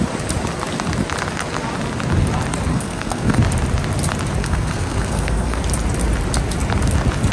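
Rain falling: a steady hiss dotted with many small drop ticks, with one louder low thump about three and a half seconds in.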